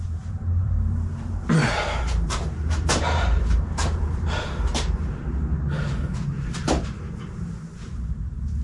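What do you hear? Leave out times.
Scattered knocks and clunks of gym equipment being handled.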